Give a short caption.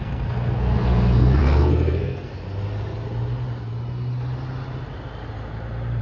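Semi truck diesel engines idling and pulling away one after another, the engine note stepping up as each truck accelerates.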